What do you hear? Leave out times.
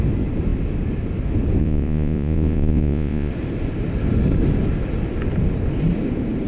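Airflow from a paraglider's flight buffeting the camera's microphone: a loud, low, steady wind rush.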